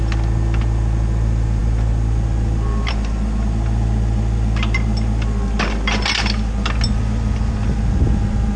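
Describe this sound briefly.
CAT 304CR mini excavator's diesel engine running steadily.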